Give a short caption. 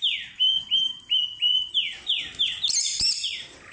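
Rosy-faced lovebirds chirping loudly.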